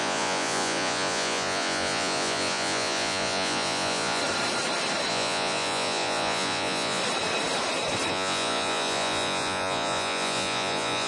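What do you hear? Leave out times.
F-35C's Pratt & Whitney F135 turbofan running on a carrier catapult before launch.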